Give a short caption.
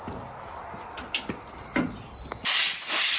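Compressed-air blow gun blowing air over the exposed wiring and terminal strips of a tank turret control box.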